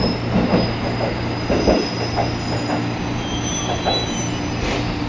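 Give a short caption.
A JR Kyushu 783 series electric limited express pulling out of the station.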